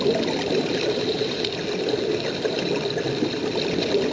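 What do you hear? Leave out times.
Steady, muffled underwater bubbling and water noise, continuous with small flickers in level, as air bubbles stream up in the water.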